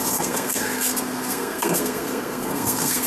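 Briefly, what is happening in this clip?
Copper water pipe and a metal hand tool being handled overhead: a few scattered clicks and knocks.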